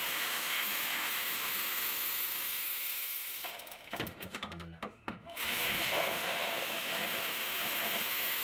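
Handheld power tool running in two long bursts, about four seconds each, with a short pause and a few clicks between, as a bolt is taken off under the car's front suspension.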